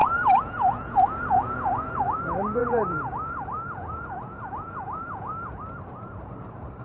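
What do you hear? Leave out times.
Ambulance siren on a fast yelp.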